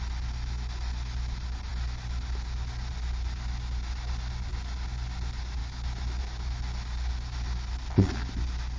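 Steady low hum with a constant hiss over it. A single short knock sounds about eight seconds in.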